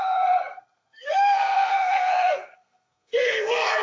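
A person yelling in long, held shouts at a steady pitch: one shout ends shortly after the start, a second lasts about a second and a half, and a third begins near the end, with short silences between.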